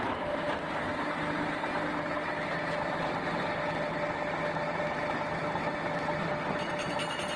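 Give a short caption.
Two-head CNC facing and milling machine running, both spindle heads turning as they mill the ends of a cast fire-hydrant body: a steady mechanical drone with a thin steady whine.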